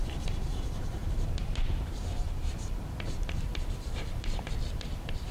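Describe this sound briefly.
Chalk writing on a blackboard: a string of short, sharp taps and scratches at an irregular pace as the words are written.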